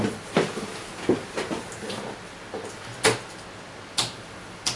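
Computer keyboard keys being pressed: about half a dozen short, separate clicks at irregular intervals, as the keys step through a boot menu.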